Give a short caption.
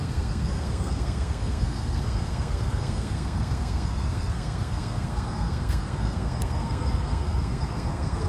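Steady low rumble of outdoor background noise, with a faint, high, rapidly repeating chirp running through it.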